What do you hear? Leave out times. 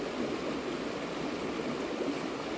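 A river's steady rushing flow of water.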